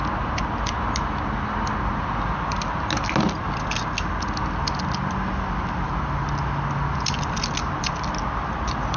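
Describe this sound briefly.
Small scattered clicks and rattles of a metal screwdriver and plastic toy-train parts being handled.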